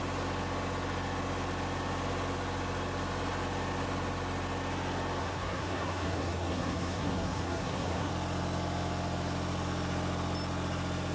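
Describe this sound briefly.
Miller 400D welder-generator's diesel engine running steadily under heavy electrical load.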